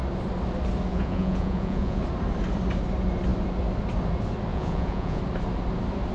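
Steady low rumble with a constant hum inside a large warehouse store, with a few faint ticks.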